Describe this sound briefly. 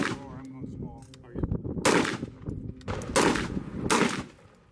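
AR-15-style carbine fired in deliberate single shots.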